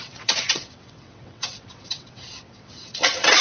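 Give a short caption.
Light scratchy strokes as a marker is drawn around a sheet-metal stove pipe along a zip tie, with small rattles of the thin pipe shifting on the bench. There are a few separate strokes.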